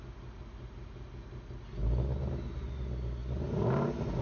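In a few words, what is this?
car exhaust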